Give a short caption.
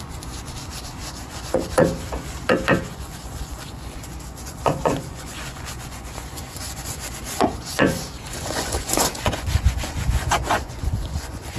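Detailing brush scrubbing shampoo foam in a car's carbon-fibre honeycomb grille mesh, with about nine sharp knocks in ones and pairs as the brush strikes the grille.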